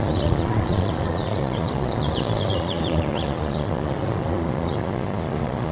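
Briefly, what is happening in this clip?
Small birds chirping.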